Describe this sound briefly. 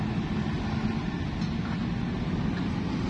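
Steady road traffic: motorbikes and cars passing, a continuous hum of engines and tyres with no single event standing out.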